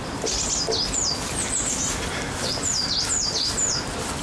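A songbird singing two phrases of quick, high, gliding notes, one starting about half a second in and the next about two seconds later, over faint outdoor background noise.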